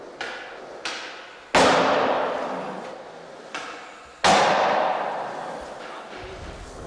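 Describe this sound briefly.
Skateboard cracks and slams echoing in a concrete stairwell: several sharp smacks of the board.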